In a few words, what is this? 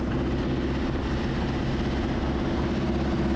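car engine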